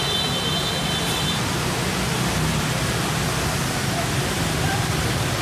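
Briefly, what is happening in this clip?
Steady street traffic noise.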